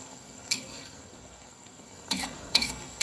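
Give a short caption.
Metal spatula scraping and knocking against a stainless-steel wok as noodles and vegetables are stir-fried.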